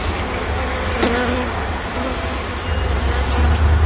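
Honey bees buzzing over an open hive, with one bee's buzz passing close about a second in. A low rumble underneath grows louder near the end.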